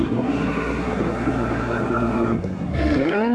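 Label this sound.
car exhaust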